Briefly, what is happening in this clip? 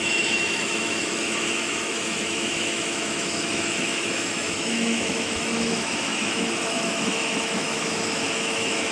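CNC milling machine's spindle and end mill cutting into an aluminium extrusion die blank under flood coolant: a steady machining noise with a high whine.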